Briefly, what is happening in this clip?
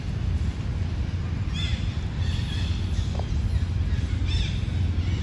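Outdoor ambience.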